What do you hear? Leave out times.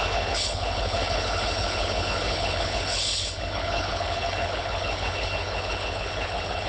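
BNSF diesel-electric locomotive's engine running close by, a deep rhythmic throb with steady whining tones over it, as it moves slowly past at the head of its train.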